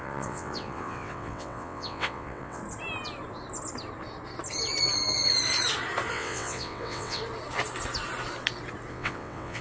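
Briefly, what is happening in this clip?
Wild birds calling outdoors.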